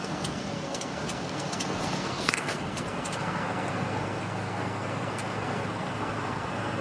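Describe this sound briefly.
Road and engine noise inside a moving car's cabin: a steady hum with tyre noise, broken by a few sharp clicks.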